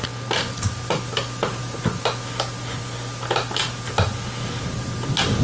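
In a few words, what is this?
computer mouse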